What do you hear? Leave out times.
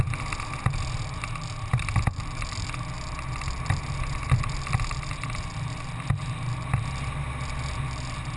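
Vehicle driving on a rough dirt track: a steady low rumble of engine, tyres and wind, broken by frequent sharp knocks and rattles from bumps.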